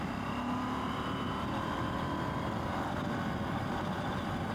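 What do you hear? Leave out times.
KTM 790 Adventure R's parallel-twin engine running while under way, its pitch slowly rising and falling with the throttle.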